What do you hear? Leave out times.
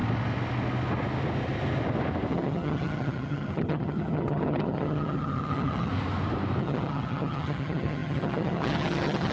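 Ducati Scrambler motorcycle engine running steadily on the move.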